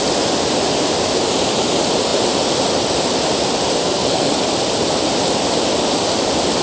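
Waterfall and rapids rushing steadily: an even, unbroken wash of falling and churning water.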